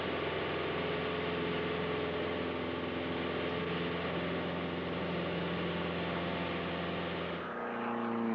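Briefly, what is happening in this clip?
Propeller aircraft engine droning steadily in flight, a low hum with a steady stack of engine tones.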